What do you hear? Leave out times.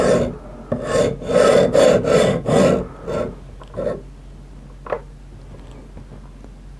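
A sharpening stone rasping back and forth along a steel knife blade held in a guided sharpening clamp.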